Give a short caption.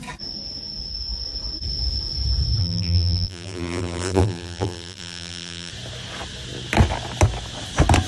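Water pouring into a large pot of chopped cow lung, rice and dried fish, growing louder until it breaks off.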